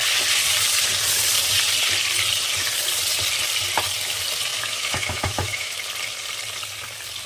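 Potato chunks sizzling as they shallow-fry in hot mustard oil in an aluminium pressure cooker, stirred with a wooden spatula. A few light taps of the spatula come a little past the middle, and the sizzle grows gradually quieter toward the end.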